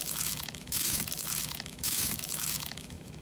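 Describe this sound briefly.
Slime being squished, pressed and stretched by hand, giving a run of sharp sticky pops and crackles as air pockets in it burst.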